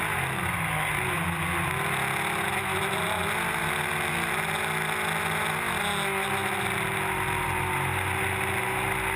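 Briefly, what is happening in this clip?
DJI Phantom quadcopter's electric motors and propellers whirring, as picked up by the camera on the drone, with the rushing noise of the rotors.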